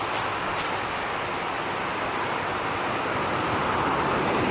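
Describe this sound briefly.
Meadow insects singing.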